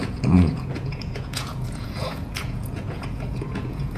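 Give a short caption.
Close-up eating of fried chicken: biting and chewing, with the meat being pulled apart by hand, heard as many short sharp clicks and smacks scattered irregularly.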